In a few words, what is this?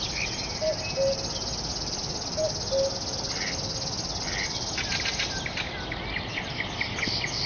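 birds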